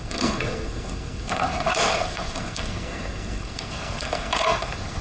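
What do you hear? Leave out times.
Scattered light clicks and knocks of a Timex Sinclair 1000's plastic case and its cable plugs being handled as the connections are checked.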